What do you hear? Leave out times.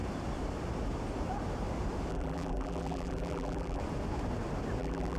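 Steady wind noise on the camcorder microphone: an even, low rushing.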